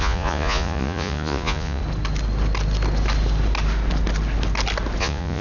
Soundscapes > Urban
20251024 GranVia Walking Nature Cars Energetic
Walking, Energetic, Cars, Nature